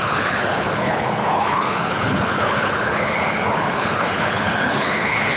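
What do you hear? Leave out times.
Several electric RC off-road buggies racing: their motors whine in overlapping glides that rise and fall as the drivers throttle on and off, over a steady hiss.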